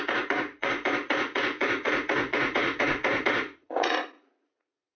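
Hammer striking the top of a steel pipe in quick, even blows, about five a second, driving the pipe down into a hole in a wooden block. The blows stop about three and a half seconds in, followed by one duller knock.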